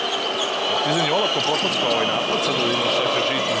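Steady noise of a packed arena crowd at a basketball game, with a basketball being dribbled on the hardwood court.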